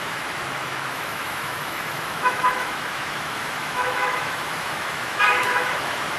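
Vehicle horn honking in short beeps: two quick toots about two and a half seconds in, a few more around four seconds, and a longer honk near the end. Under them runs a steady hiss.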